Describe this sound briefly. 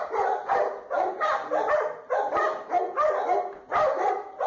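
Dogs barking and yipping in rough play, a rapid run of short barks almost without let-up.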